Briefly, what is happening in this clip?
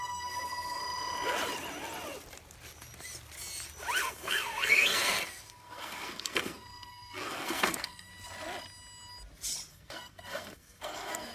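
Electric drive motors of RC crawler trucks whining steadily while they crawl and winch over rocks, with irregular scrapes and knocks of the trucks on stone.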